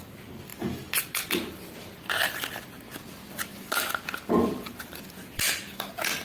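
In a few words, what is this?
cable handling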